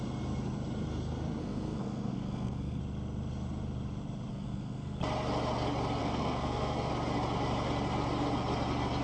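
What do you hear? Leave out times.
Chain trencher's engine running steadily under load as its digging chain cuts a trench in sandy soil. The level and tone change abruptly several times.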